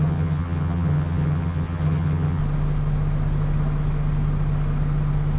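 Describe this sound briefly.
Double-decker bus engine and drivetrain running, heard inside the upper deck.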